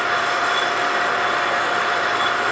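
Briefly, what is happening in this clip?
Webb lathe's three-phase spindle motor switched on at 1800 rpm, fed by a Phase Perfect phase converter. It starts with a sudden click.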